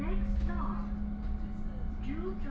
Zhudong Township, Hsinchu County - Regional rail
from Liujia Station to Zhuzhong Station, Train message broadcast